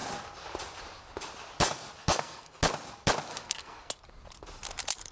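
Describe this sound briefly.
Pistol shots fired on a timed practical-shooting stage: about twenty sharp shots, mostly in quick pairs.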